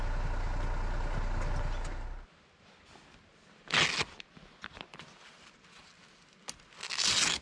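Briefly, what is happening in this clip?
Jeep Grand Cherokee engine idling, heard close to the exhaust.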